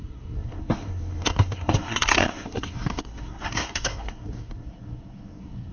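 Handling noise from a camera being moved: a cluster of knocks, rubbing and crackles lasting a few seconds, loudest about two seconds in, over a steady low electrical hum.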